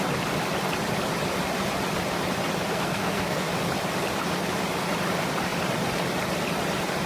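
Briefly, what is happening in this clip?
Steady running-water sound like a flowing stream: an even, unbroken rush with a low hum beneath it that does not change throughout.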